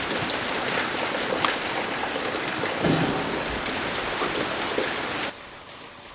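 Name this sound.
rain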